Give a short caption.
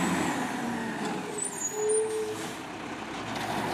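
Peterbilt 320 automated side-loader garbage truck at work: the engine revs up and down several times as the hydraulic arm runs, with a rising whine, a few clanks of the cart and air brake hisses as the truck stops and moves on.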